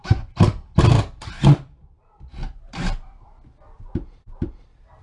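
Short scraping and rubbing handling noises from work on a wooden shelf and its brackets. A quick run of scrapes comes over the first two seconds, then a couple more, then fainter scattered ones.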